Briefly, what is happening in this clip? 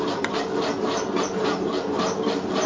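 Motor-driven bakery machine running.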